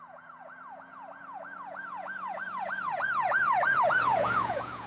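Ambulance siren wailing up and down rapidly, about three sweeps a second, as the vehicle passes. It grows louder to a peak with a rush of passing-vehicle noise about four seconds in, then fades away.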